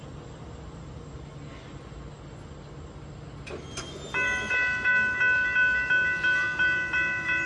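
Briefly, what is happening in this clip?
Train horn sounding for a grade crossing.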